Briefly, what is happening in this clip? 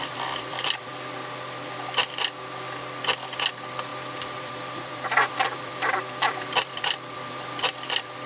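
Fabric of a pair of suit trousers being handled and smoothed at an industrial sewing machine: scattered short rustles and light clicks over a steady low electrical hum, with no stitching.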